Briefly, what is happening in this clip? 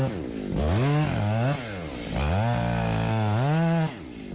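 Chainsaw cutting into the base of a rotten oak trunk. Its engine revs up and down several times.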